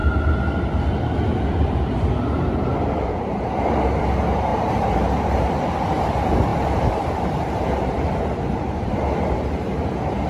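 Commuter electric train, a Toei 10-300 series, running along an underground platform: a dense, steady rumble of wheels on rail that swells about three and a half seconds in. At the very start, a rising electric motor whine from the train pulling away fades out.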